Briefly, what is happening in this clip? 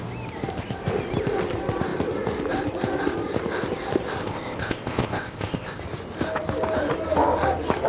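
Footsteps of several children running, a quick run of knocks.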